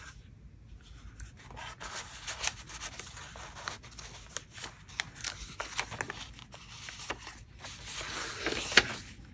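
Paper pages of a handmade junk journal rustling as they are turned and smoothed flat by hand, with a few light ticks. The rustle is faint and patchy and loudest near the end.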